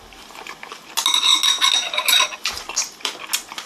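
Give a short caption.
Close-up chewing and crunching of starch-battered fried pork in kkanpung sauce, a run of crisp crunches and clicks, with metal chopsticks clicking against the bowl.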